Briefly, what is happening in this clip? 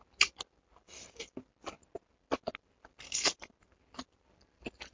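Close-miked eating of chowmein noodles: slurping strands into the mouth and chewing, heard as a string of short wet clicks and smacks with a few louder slurps.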